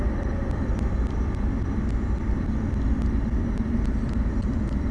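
Falcon 9 rocket's first stage, nine Merlin 1C engines at full power in climb, heard as a steady low rumble.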